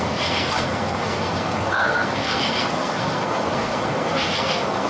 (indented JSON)
{
  "title": "New River, NC, USA - Howards Knob",
  "date": "2015-09-23 15:10:00",
  "description": "Overlook on Howards Knob: Wind blowing, crickets, beautiful fall day.",
  "latitude": "36.23",
  "longitude": "-81.68",
  "altitude": "1328",
  "timezone": "America/New_York"
}